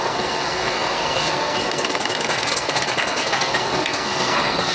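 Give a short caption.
Airbus A320 jet engines at takeoff power as the airliner accelerates down the runway and lifts off.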